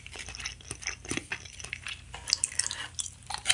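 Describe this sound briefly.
Close-miked biting and chewing of a thin, crisp edible pink sheet: dense, crackly crunching with irregular bites.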